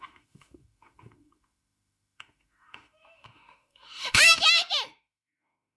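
A child's loud, high-pitched squeal lasting about a second, wavering in pitch, about four seconds in. Before it, faint light taps of small plastic toy figures on a wooden tabletop.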